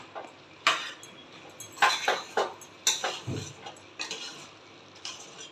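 Metal spoon stirring a thick soya chunk and vegetable curry in a nonstick kadai, scraping and knocking against the pan in irregular strokes.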